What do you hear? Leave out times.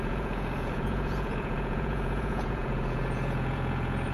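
Tractor engine running at a steady speed, with no revving or change in pitch.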